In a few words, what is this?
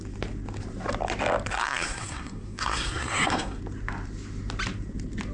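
rustling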